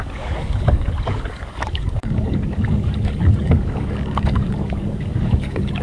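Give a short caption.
Kayak being paddled across choppy water: paddle blades dipping and splashing, water slapping the hull, with wind buffeting the microphone.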